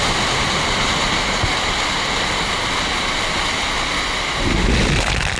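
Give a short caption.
Water rushing and cascading over rocky terraces of a waterfall close to the microphone, a steady rush.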